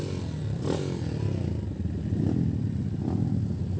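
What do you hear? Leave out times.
Underbone motorcycle engines running steadily, with scattered sharp clicks and knocks over the engine sound.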